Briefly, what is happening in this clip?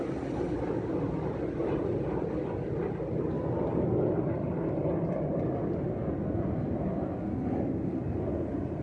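Sri Lanka Air Force military aircraft flying over in an air-show fly-past.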